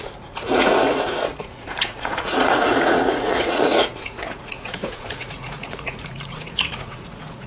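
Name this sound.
eating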